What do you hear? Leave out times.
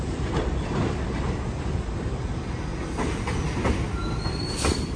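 New York City Subway 1 train of R62A cars pulling into an elevated station.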